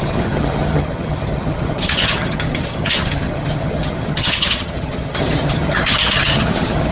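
Aerosol can of Rust-Oleum matte clear enamel hissing in several short bursts as clear coat is sprayed onto the bare metal inside a motorcycle fuel tank to keep it from rusting.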